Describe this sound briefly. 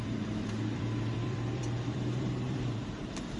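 Car driving slowly through floodwater, heard from inside the cabin: a steady low engine hum under a constant wash of tyre and water noise.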